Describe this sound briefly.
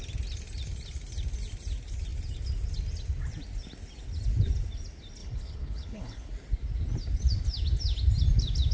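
Wind buffeting the microphone in gusts, with a songbird singing quick trilled phrases of repeated high notes several times.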